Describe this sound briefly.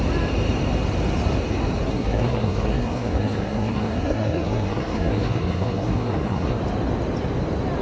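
Outdoor city ambience: a steady background rumble with indistinct voices of passers-by.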